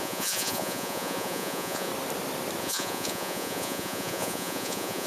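A steady hiss of wind and water, with a short cluster of sharp handling clicks and rustles about half a second in and one louder sharp click about three seconds in.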